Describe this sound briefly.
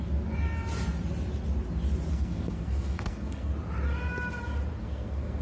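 Cat meowing in four short high cries during a kitten's birth, the first the loudest and rising in pitch.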